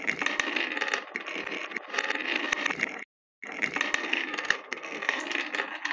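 Several glass marbles rolling and clattering along carved wooden marble-run tracks, a steady rattle dotted with small clicks as they knock the channel walls and each other. The sound cuts out completely for about a third of a second a little past the middle, then carries on.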